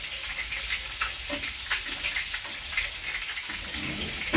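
Meat-and-cabbage cutlets frying in oil in a frying pan: a steady sizzling hiss with scattered small crackles. A single knock sounds near the end.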